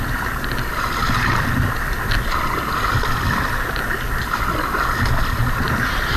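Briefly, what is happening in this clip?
Double-bladed paddle strokes splashing into the river, with water sloshing around the hull of an inflatable kayak.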